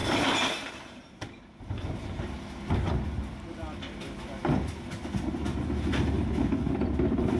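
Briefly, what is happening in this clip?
Dennis Elite 6 refuse truck at work, its engine running under the Terberg electric bin lift tipping black wheelie bins of glass, tins and plastic into the hopper. Repeated knocks and clatter come from the bins and their contents.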